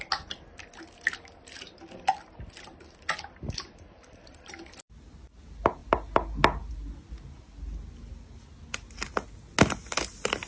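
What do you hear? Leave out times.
Hands squishing and pressing wet, clear glitter slime, making irregular sticky pops, clicks and squelches.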